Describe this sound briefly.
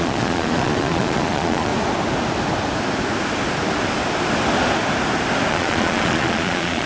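Ocean waves and wind making a steady rushing noise, with a gusty low rumble of wind on the microphone.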